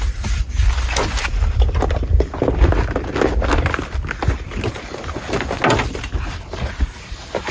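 Footsteps and irregular knocks of someone moving about, with one sharp, loud knock about six seconds in.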